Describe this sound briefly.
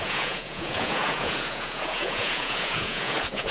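Herd of African elephants drinking at a waterhole: water sloshing and splashing from their trunks.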